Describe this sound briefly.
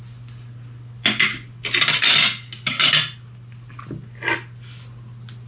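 A knife and fork clinking and clattering against a plate in a few short bursts.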